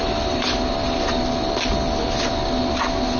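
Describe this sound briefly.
Fingers rubbing butter and oil into flour in a mixing bowl: faint, irregular rustling and scratching as the flour is worked between the fingers, over a steady low hum.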